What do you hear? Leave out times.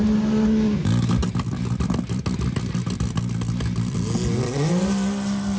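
Side-by-side UTV engines running hard at high revs, with scattered clattering as the wheels churn and throw mud.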